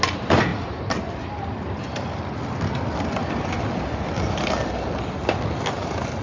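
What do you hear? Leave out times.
City ambience: a steady hum of distant traffic with scattered clicks and knocks.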